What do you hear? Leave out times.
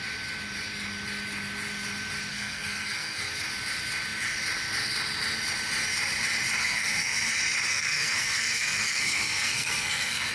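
Kato C62 4-6-4 N scale steam locomotive running past with its DCC sound decoder playing rhythmic steam exhaust chuffs through the model's tiny speaker, over the model's running noise.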